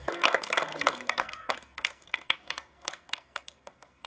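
Scattered hand clapping from a small group: uneven, sharp claps, several a second.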